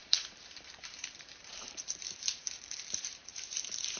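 Crinkling and rustling of thin plastic with many light clicks and one sharper click near the start: penny sleeves being handled.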